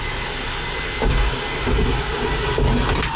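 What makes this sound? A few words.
power roof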